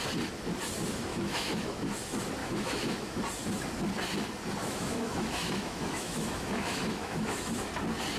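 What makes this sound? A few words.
steam train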